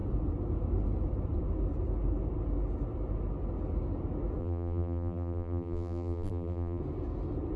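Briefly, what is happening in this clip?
Road noise inside a moving car's cabin: a steady low rumble of engine and tyres.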